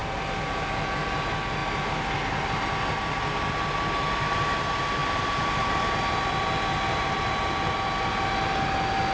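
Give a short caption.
Helicopter in steady cruising flight heard from inside the cabin: a dense, even engine-and-rotor noise with several steady whining tones over it, unchanging throughout.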